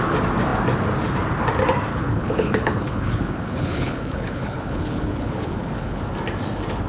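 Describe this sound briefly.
Small clicks and rustles of gloved hands handling wires and pushing connectors onto the terminals of an air compressor's pressure switch.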